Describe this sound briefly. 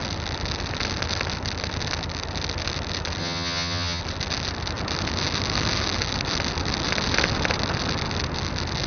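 Motorcycle riding along a loose gravel road: its engine runs steadily under a continuous hiss of tyres on gravel and wind noise.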